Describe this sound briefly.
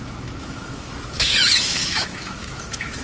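Pet raccoon making two short, high-pitched squeaky sounds.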